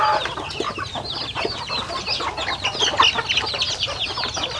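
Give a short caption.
A flock of chickens clucking and calling, over a continuous stream of short, high, falling peeps from chicks.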